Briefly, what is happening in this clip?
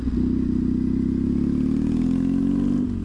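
Triumph Thruxton's parallel-twin engine pulling away and accelerating, its revs climbing and dropping with each gear change, several times.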